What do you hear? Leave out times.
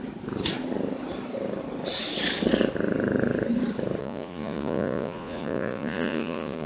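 Grey cat purring softly, a low, steady rumble, while it is stroked.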